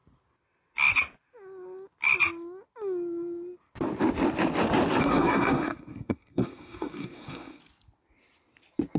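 Three low, frog-like croaks, each curving in pitch; the first two are preceded by a sharp click. A couple of seconds of rustling noise follows, then a few scattered clicks near the end.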